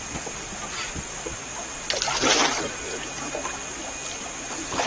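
A hooked rockfish (striped bass) splashing at the water's surface beside the boat: a few brief, quiet splashes.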